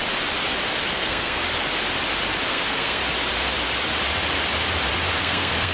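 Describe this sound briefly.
Steady wind hissing through the trees and leaves.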